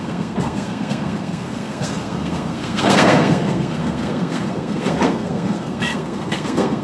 Freight train stops
The freight train moves slowly and stops.
ambience, noise, recorder, stops, train